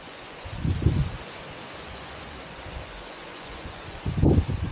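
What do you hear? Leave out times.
Wind buffeting the microphone outdoors: a steady hiss broken by irregular low rumbling gusts.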